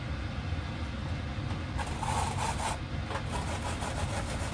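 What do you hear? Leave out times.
Rice being washed by hand in a metal mesh strainer.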